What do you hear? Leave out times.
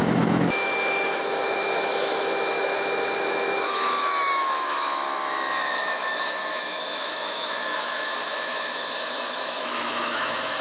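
Jobsite table saw ripping yellow pine 2x8 boards lengthwise, its blade running under load through several cuts.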